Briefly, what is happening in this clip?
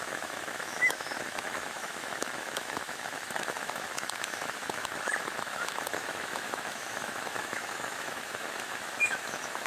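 Heavy rain pouring steadily onto woodland leaves and ground.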